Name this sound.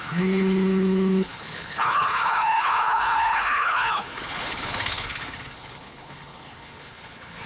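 phone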